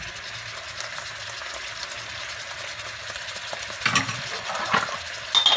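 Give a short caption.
Frozen green beans sizzling in a stainless steel pot, a steady hiss.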